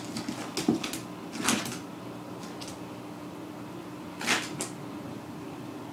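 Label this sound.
cat paws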